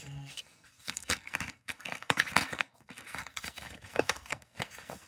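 A plastic DVD case and its paper insert being handled. The paper rustles and crinkles, and the case gives irregular clicks and knocks.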